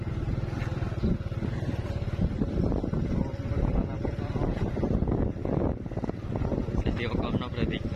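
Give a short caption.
Motorcycle engine running while riding over a rough, potholed road, with irregular knocks and rumble from the bumps.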